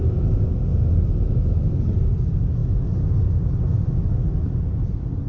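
A car driving at road speed: a steady low rumble of engine and road noise, dropping off in level near the end.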